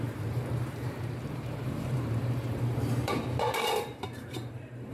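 A stainless steel pot lid clanks and rings against the wok's rim in a short cluster of knocks about three and a half seconds in, followed by a few lighter clicks, over a steady low hum.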